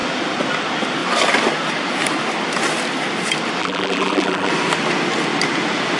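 Steady outdoor background hiss with a few short, scattered clicks and ticks.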